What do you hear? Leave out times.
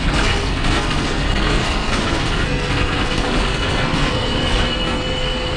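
Inside a moving Alexander Dennis ALX300 bus on a MAN 18.220 chassis: steady engine and road rumble with a thin, steady high whistle over it, plus a few knocks and rattles.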